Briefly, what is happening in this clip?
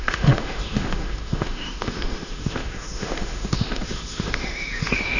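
Footsteps walking on a paved path, a run of short knocks over a low rumble from the moving microphone.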